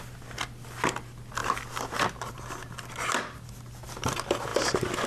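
Cardboard packaging being handled: scattered light taps, scrapes and rustles as a small white cardboard box is lifted out of its shipping box and turned over in the hands.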